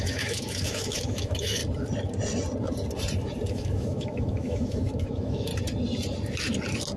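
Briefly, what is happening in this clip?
Aluminium foil burrito wrappers crinkling as they are handled, with scattered small clicks of a fork, over a low steady hum.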